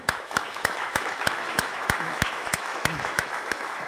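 Audience applauding, starting suddenly, with one person's claps close and sharp at about three a second standing out above the crowd's clapping.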